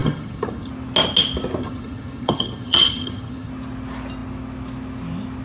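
Kitchen utensils clinking against a glass mixing bowl while dry flour is stirred: about six short clinks with brief ringing in the first three seconds, the loudest about three seconds in. After that only a low steady hum remains.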